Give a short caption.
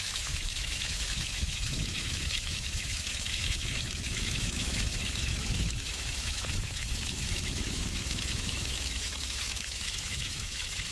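Water spraying steadily from a hose on a yard hydrant and splashing on the ground, a continuous hiss. The well is being run to flush chlorinated water through the system after shock chlorination.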